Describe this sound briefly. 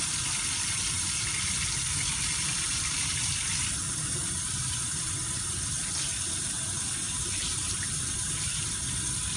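Water from a faucet running steadily into a stainless steel sink as hands are washed under it.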